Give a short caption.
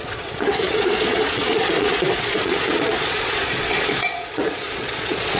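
Sliced onions with ginger-garlic paste frying in hot oil in an aluminium pressure-cooker pot, a steady sizzle, while a metal ladle stirs and scrapes through them.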